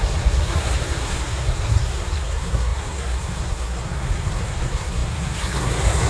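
Small waves washing and splashing over shoreline rocks, with wind buffeting the microphone in a steady low rumble.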